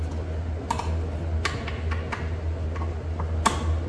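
A few sharp metallic clicks of a hand tool working the mounting bolts of an e-bike's rear disc brake caliper as they are tightened, the loudest near the end. A steady low hum runs underneath.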